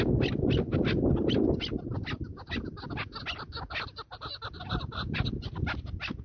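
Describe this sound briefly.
Chukar partridges clucking in rapid runs of short, sharp chuk notes.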